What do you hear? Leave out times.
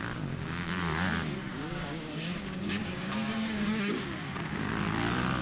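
Several motocross bikes revving hard through a corner on a dirt track, their engine notes rising and falling and overlapping as they accelerate and shift.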